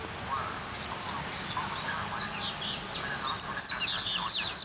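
Several birds chirping and calling: scattered short chirps, then a quick run of sharp, high, downward-sweeping notes about three to four seconds in.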